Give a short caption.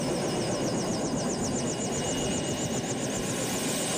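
Helicopter running: a steady, loud noise of engine and rotors with a thin high whine.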